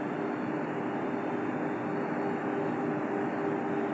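A steady mechanical hum: an even hiss with a constant low drone of two held tones, unchanging throughout.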